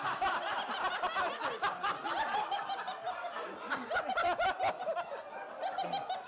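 Live audience laughing loudly, many voices at once, with scattered sharp claps, easing off over the last couple of seconds.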